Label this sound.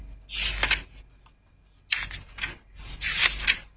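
handling noise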